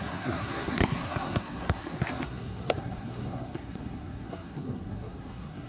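A vehicle driving through deep floodwater, the water splashing and rushing against its side over a low engine rumble, with several sharp knocks in the first three seconds.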